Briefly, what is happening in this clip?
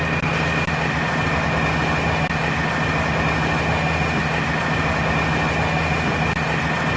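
Ready-mix concrete truck's diesel engine idling steadily at close range.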